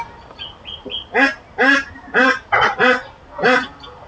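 A bird calling in the background: six short pitched calls, evenly spaced about half a second apart, starting about one and a half seconds in.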